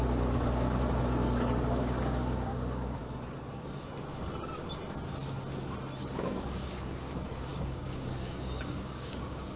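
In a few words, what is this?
steam hiss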